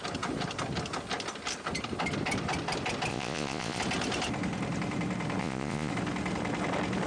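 Engine running with a rapid, even knocking beat, changing about four seconds in to a steadier engine drone.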